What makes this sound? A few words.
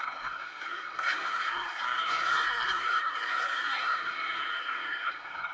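motorcycle engine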